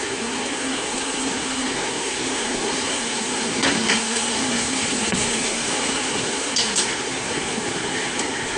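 Shrimp frying in butter and garlic in a nonstick pan: a steady sizzle, with a few sharp clicks about three and a half, four and a half and six and a half seconds in.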